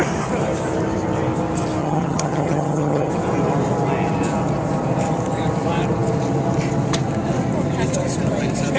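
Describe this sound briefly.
Steady rumble of a FedEx cargo jet's engines as it climbs away after a low flyby, with background voices.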